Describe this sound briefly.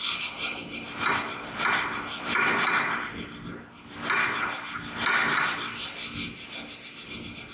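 Fine-tooth file draw filing a steel part clamped in a bench vise: short runs of rasping back-and-forth strokes with pauses between, the finishing stage that leaves a flat surface with a fine, even finish.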